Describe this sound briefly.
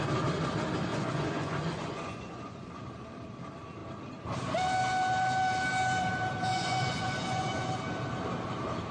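Steam whistle of a 1928 Fowler B6 road locomotive: three short blasts.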